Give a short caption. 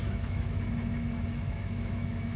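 Cabin running noise of an electric airport train in motion: a steady low rumble with several constant hums.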